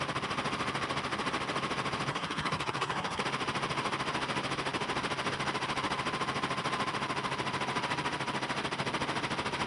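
Helicopter rotor chopping in a rapid, steady beat, with a faint whine above it, as heard from aboard the aircraft.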